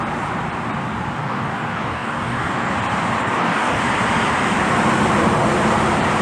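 Steady hiss and rumble of vehicle noise, swelling slightly about halfway through.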